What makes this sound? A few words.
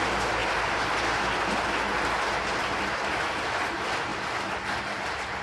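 audience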